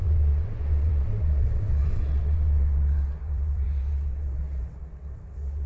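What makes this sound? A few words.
rumble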